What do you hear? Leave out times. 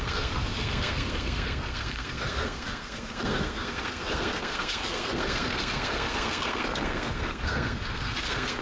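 Wind buffeting the microphone of a mountain bike ridden along a dirt trail, with the bike knocking and rattling over bumps.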